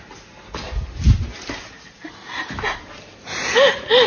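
An Akita's snuffling breaths as a hard plastic helmet is handled around its head, with a dull bump about a second in.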